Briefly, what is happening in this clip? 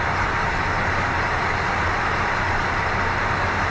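Mini CNC 3018 engraver running a job, its 775 DC spindle motor giving a steady, even whir with a low hum underneath.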